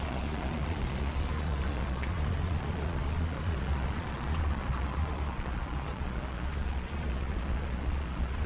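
Rain on a city street: an even hiss of rain and wet pavement over a steady low rumble, with a few faint ticks of drops.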